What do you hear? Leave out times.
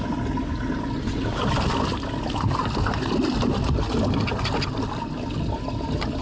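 Water sloshing and splashing in a bass boat's livewell as a hand reaches in and grabs a bass, with water trickling.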